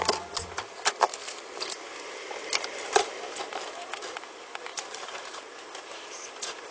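Light clicks and metallic rattles of wire mesh panels being handled while plastic cable ties are threaded through the grid to join them.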